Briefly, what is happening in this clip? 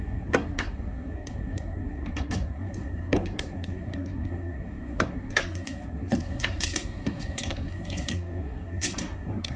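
Mahjong tiles clicking as they are drawn and discarded onto an automatic mahjong table.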